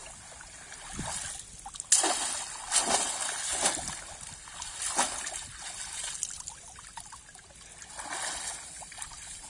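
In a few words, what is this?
water splash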